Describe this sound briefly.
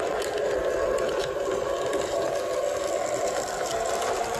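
009 narrow-gauge model trains running: a steady whirr of small electric motors and wheels on the track, with a few light clicks.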